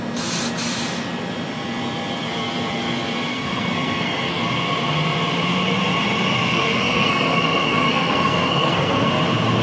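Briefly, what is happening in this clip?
Class 345 electric multiple unit pulling away from the platform.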